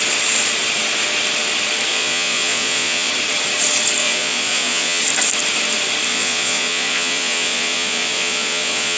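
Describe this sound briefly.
Fire burning in a metal fire pit, giving off a few sharp crackles and pops.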